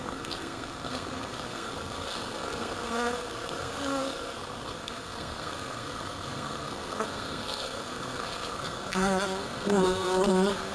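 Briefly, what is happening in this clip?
Honeybees buzzing around their hives.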